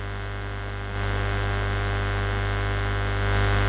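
Steady electrical mains hum in the microphone and sound system during a pause in speech. It grows louder about half a second in and again shortly before the end.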